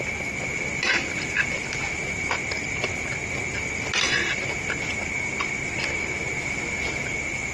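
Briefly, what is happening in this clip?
Metal spoon and fork clinking and scraping against a plate as food is scooped up.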